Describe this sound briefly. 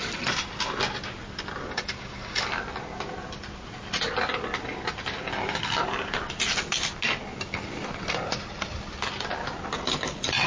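Steel marbles rolling and clattering through a plastic Gravitrax marble run, with many sharp clicks and knocks scattered irregularly as they drop onto track pieces and hit switches and catchers.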